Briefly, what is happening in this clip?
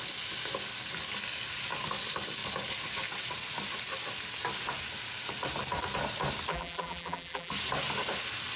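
Diced vegetables sizzling in hot oil in a stainless steel stockpot while a wooden spoon stirs them, scraping and clicking against the pot.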